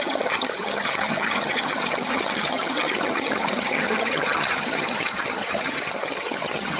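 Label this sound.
stream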